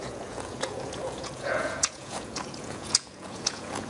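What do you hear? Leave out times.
Close-miked chewing of a mouthful of bánh xèo wrapped in leafy greens, with irregular sharp wet mouth clicks between a few short bursts of munching.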